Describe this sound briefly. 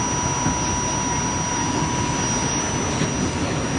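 RTA Blue Line light rail car running along the track: a steady rumble of wheels and traction motors.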